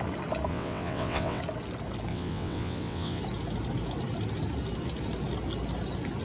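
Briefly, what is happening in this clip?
Steady, even outdoor noise like trickling or running water.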